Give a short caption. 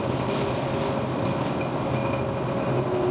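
Two-roll rubber mill running, its steel rolls working a sheet of silicone compound: a loud, steady mechanical drone with a constant low hum.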